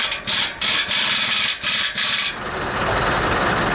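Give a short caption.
Heavy diesel recovery truck running.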